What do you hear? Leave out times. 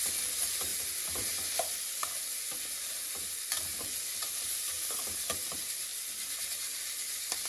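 Sliced okra sizzling as it fries in a stainless steel pot, stirred with a spatula that scrapes and knocks against the pan now and then.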